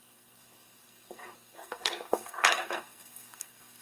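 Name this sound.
hand tools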